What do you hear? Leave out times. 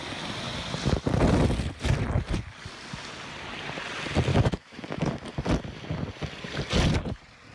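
Spa pool water jets pouring down and splashing into the water, a steady rushing noise close on the microphone.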